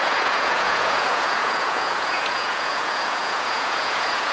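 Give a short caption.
Steady early-morning street ambience.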